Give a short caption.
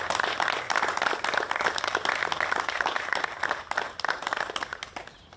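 A group of people applauding.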